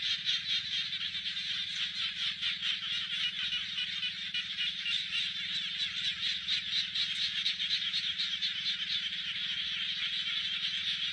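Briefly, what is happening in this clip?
Dense chorus of frogs calling, a continuous high pulsing trill.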